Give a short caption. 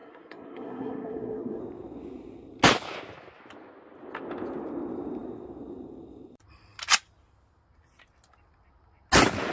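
M1 Garand rifle in .30-06 firing.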